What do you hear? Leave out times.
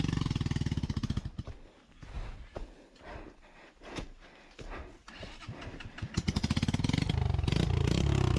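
Yamaha XTZ 125's single-cylinder four-stroke engine.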